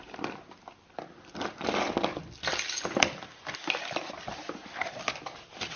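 A cardboard shipping box being opened by hand: a run of irregular rips and scrapes of packing tape and cardboard flaps, with packing foam rustling.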